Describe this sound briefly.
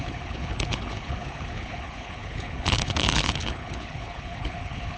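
Bicycle ride on a road heard through an action camera mounted on the bike: steady rushing road and wind noise with scattered sharp clicks and knocks.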